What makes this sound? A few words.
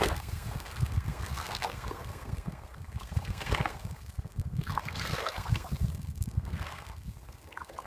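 lake waves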